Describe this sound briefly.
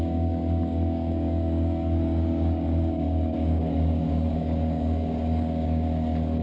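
Citroën 2CV racing car's air-cooled flat-twin engine running hard, heard from inside the car.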